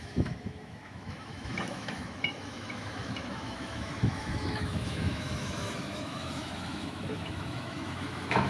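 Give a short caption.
Diesel engines of a light dump truck loaded with earth and an excavator running steadily as the truck moves off.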